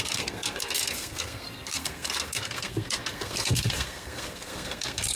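Steel beaver traps and their chains clicking and rattling irregularly as they are carried and handled, with a low knock about three and a half seconds in.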